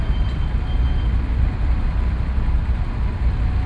辛亥一號公園, Taipei City - in the Park
Traffic Sound, in the park
Taipei City, Taiwan, 3 July 2015, 19:46